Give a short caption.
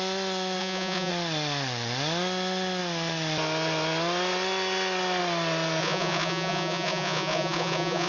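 Two-stroke Echo chainsaw running at high revs while sawing through a maple burl.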